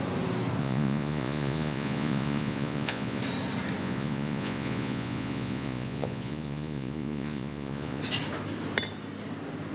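Clinks and clicks of takeaway cups, lids and a stainless steel milk jug being handled on a steel counter, a few separate knocks with the loudest near the end, over a steady low background hum.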